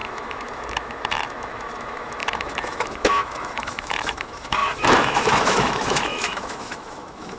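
Steady vehicle noise with scattered clicks, swelling briefly about four and a half seconds in, and two sharp clicks near the end.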